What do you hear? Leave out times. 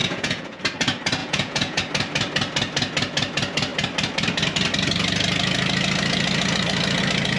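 1936 Allis-Chalmers UC tractor's four-cylinder engine running just after a hand-crank cold start, with a heavy exhaust leak.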